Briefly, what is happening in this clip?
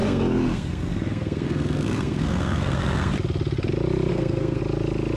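Dirt bike engine revving up and down under varying throttle.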